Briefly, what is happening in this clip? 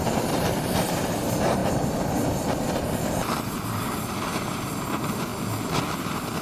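Driftwood fire burning in a folding steel fire pit.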